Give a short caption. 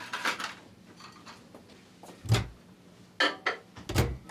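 A Lartec microwave oven being loaded and set: a few knocks and clicks of its door and dial, two of them heavier thumps.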